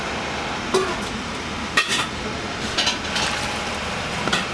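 A large aluminium pot of noodles at a hard boil over a burner, giving a steady rushing noise. A few sharp knocks and clinks of utensils against the pot cut through it, about once a second.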